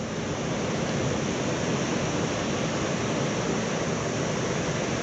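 Steady rushing of ocean surf along a beach.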